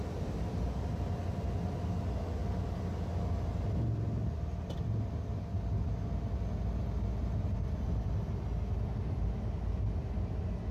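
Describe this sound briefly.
Steady drone of a Cessna Caravan's PT6A turboprop engine and propeller, heard from inside the cockpit as the aircraft rolls along the runway after landing.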